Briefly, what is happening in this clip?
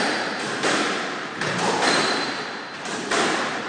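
Squash ball being struck by racquets and hitting the walls during a rally.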